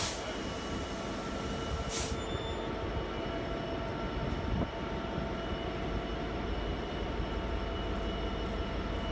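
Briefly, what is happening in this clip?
Class 66 diesel locomotive passing slowly at close range, its two-stroke V12 engine running with a steady hum over a low rumble.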